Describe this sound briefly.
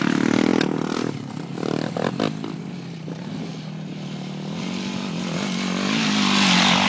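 Sport quad (ATV) engines revving hard as the quads ride and pass on a dirt track. The pitch rises and falls with the throttle, and there are several loud passes that swell and fade.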